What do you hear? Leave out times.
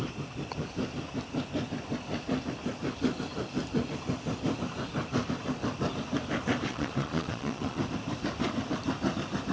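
Steam locomotive No. 85 'Merlin', a V class three-cylinder compound 4-4-0, running light engine and approaching.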